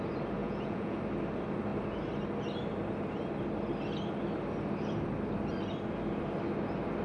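Steady outdoor background noise with a low hum, and faint scattered high chirps.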